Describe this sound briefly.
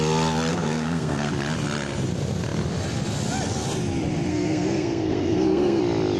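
Trail motorcycle engines running hard on a steep dirt climb, revving.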